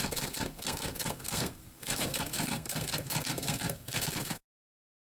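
Typewriter typing: a rapid run of key strikes with a brief pause midway, stopping about four seconds in.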